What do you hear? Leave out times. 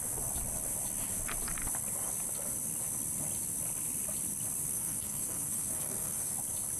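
Steady high-pitched drone of insects, over which a deer can be faintly heard wading and splashing through shallow pond water.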